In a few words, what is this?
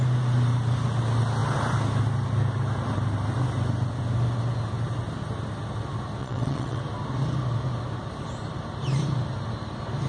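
bird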